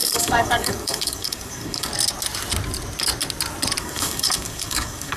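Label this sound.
poker chips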